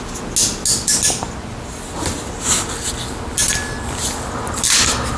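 Ratcheting crimping tool closing on a blue insulated crimp terminal: a quick run of four sharp metallic clicks about half a second in, then scattered clicks and clinks, denser near the end.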